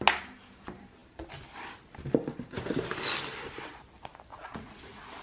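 Books being handled on a table: a sharp knock as one is set down, more knocks, then a rustle of paper covers over a second or so.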